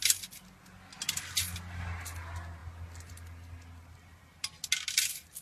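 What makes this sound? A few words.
coins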